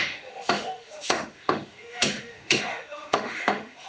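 Chicken being chopped into pieces with a cleaver: a steady run of sharp chops, about two a second.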